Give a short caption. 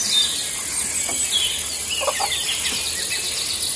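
Steady chorus of crickets and other insects, with scattered short bird chirps.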